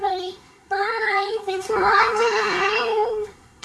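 A young girl's high voice singing a short tune: a brief phrase, then a longer one ending in a long held note that stops about three and a half seconds in.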